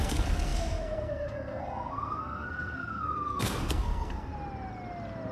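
Emergency-vehicle siren wailing, sweeping up once about one and a half seconds in and then sliding slowly down, over a low rumble. Two sharp cracks come near the start and about three and a half seconds in.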